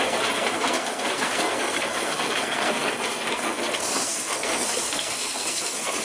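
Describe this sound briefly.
Wood lathe running with a square-cornered bowl blank spinning, while 400-grit abrasive paper is held against the inside of the turning bowl.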